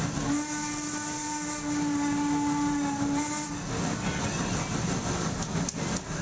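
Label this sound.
steam whistle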